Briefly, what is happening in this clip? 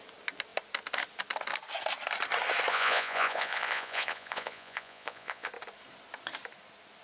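Hands handling a metal-and-plastic action figure on its display stand: a scatter of small clicks and taps from its joints and parts, with stretches of scraping and rustling handling noise.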